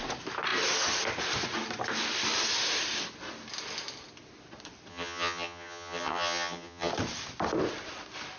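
Paper pages of a large softcover manual riffling as they are leafed through quickly, then a few quieter rustles and a soft thump about seven seconds in as the book is turned over and laid flat.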